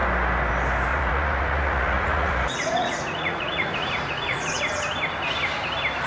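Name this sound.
lawn mower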